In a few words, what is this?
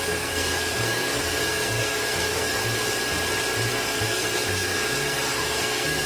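water pump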